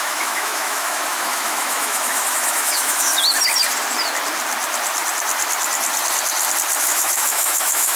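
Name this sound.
insects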